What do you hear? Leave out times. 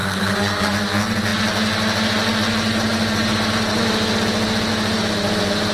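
Tricopter's three motors and propellers buzzing steadily and loudly, heard close up from the camera mounted on the craft, with small changes in pitch as the throttle varies.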